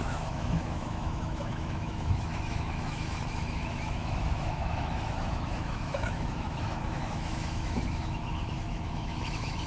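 Radio-controlled off-road buggies running round the track: a faint, wavering motor whine over a steady low rumble, with a few small clicks.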